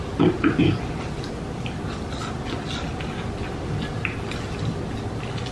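Chopsticks cutting into a fried vegetable croquette on a plate: three quick taps about half a second in, then faint small clicks.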